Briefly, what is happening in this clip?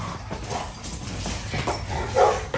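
Two American bully pit bulls play-fighting.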